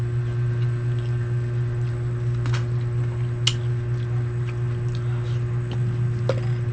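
Soft chewing of a coffee-dunked biscuit over a steady low hum, with a few sharp clicks of a metal spoon against a ceramic mug.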